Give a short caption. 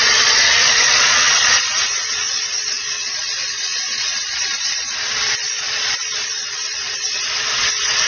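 Electric angle grinder with an abrasive disc grinding down a green cedar branch: a steady high whine over loud grinding noise, the pitch wavering as the disc is pressed into the wood.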